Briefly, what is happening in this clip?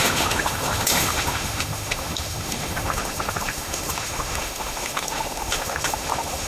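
Curry bubbling at a rolling boil in a steel pot, with fried fish pieces slid in from a steel bowl and stirred in with a spoon.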